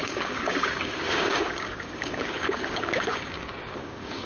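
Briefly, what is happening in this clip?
Water splashing and sloshing close to the bank in two spells of irregular splashes and sharp knocks.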